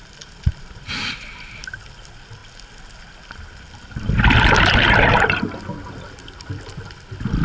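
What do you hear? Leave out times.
Scuba diver breathing through a regulator underwater.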